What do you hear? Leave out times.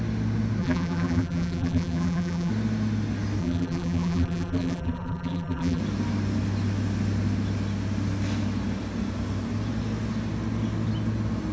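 Diesel engine of a high-reach demolition excavator running steadily.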